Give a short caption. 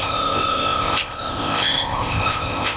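Hydraulic pump of a sawmill claw turner whining under load.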